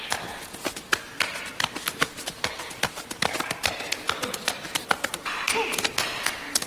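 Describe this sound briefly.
Body percussion: a seated performer tapping and slapping his hands on his thighs and body in quick, irregular runs of sharp taps.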